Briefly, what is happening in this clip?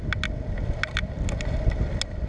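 Steady rushing rumble of a moving bicycle ride, with wind on the microphone and tyre and road noise.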